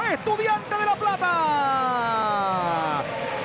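A man's drawn-out shout over the final whistle. A held high note lifts briefly, then a long unbroken call falls steadily in pitch for about two seconds before ordinary speech resumes near the end.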